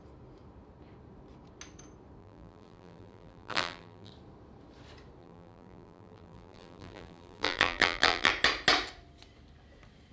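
Metal-on-metal knocks from a stuck exhaust VVT unit being worked off a Volvo B5254T camshaft: one loud sharp knock about four seconds in, then a quick run of about eight clacks near the end as the unit comes loose.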